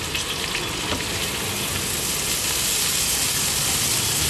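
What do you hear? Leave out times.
Hot oil sizzling in a large street-food wok.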